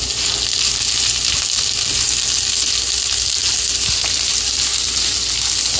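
Shredded green leaves, onions and dried chillies sizzling in hot oil in a non-stick frying pan, a steady hiss full of small crackles as they are stirred and turned.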